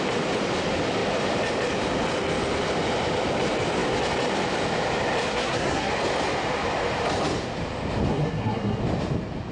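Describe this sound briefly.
JR Hokkaido 789 series electric express train pulling out and running past on the nearby track.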